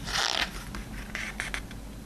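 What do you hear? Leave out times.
Glossy pages of a CD photo booklet being turned by hand.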